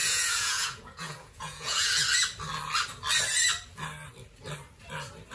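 Piglets eating at a round concrete trough: irregular bursts of chewing and snuffling noise, with short low grunts scattered throughout.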